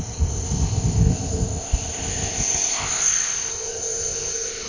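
RC stunt helicopter in flight: a steady whine from its rotor and motor, with a higher whine that grows louder about three seconds in as it comes lower and closer. A gusty low rumble sits under it for the first half.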